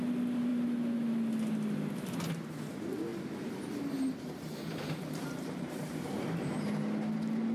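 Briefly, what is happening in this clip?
Volvo B10BLE bus's six-cylinder diesel engine heard from inside the cabin.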